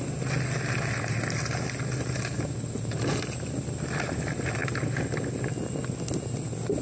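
Small campfire of sticks burning faintly, with a few soft crackles and knocks.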